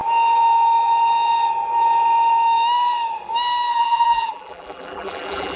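A locomotive horn sounds one steady high note in long blasts of a second or more, broken by short gaps. Near the end the horn stops and a passing train's wheel and rail noise takes over.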